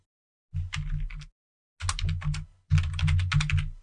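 Computer keyboard typing in four short bursts of quick keystrokes, separated by brief silent gaps: the Backspace key deleting an old name and a new short name being typed in.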